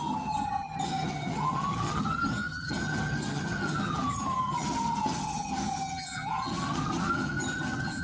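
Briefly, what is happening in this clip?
A wail siren going up and down in slow cycles.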